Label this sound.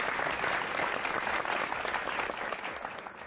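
applause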